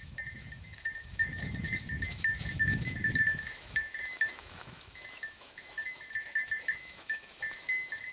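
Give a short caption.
A small bell on a hunting dog jingling unevenly as the dog trots about.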